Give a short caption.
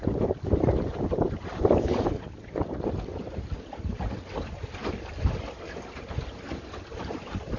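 Wind gusting over the microphone and water washing along the hull of a small open sailboat, a Drascombe Lugger, sailing through choppy water.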